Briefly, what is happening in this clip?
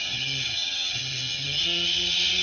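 Stihl 441 two-stroke chainsaw driving a Granberg Alaskan chainsaw mill through a log at full throttle. Its engine pitch keeps sagging and recovering as the bar loads up in the long rip cut.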